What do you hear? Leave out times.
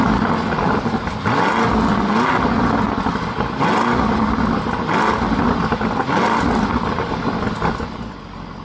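Lamborghini Urus 4.0-litre twin-turbo V8 running loud just after a cold start.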